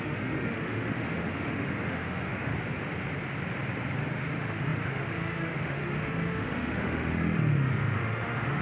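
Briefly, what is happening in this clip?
Small waterfall: a heavy flow of water rushing and churning steadily over rocks.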